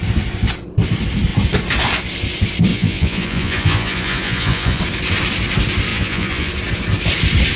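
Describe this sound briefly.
Hand sanding a wooden side table panel with a sanding block: a steady scratchy rasp of sandpaper rubbed back and forth over the wood, scuffing the old finish before painting.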